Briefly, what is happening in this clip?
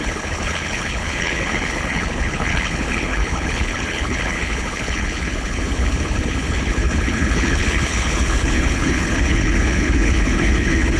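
Helicopter in flight, its engine and rotor running steadily and slowly growing louder.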